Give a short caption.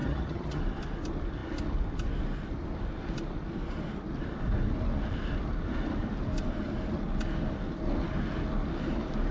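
Bicycle riding: steady rolling and wind rumble.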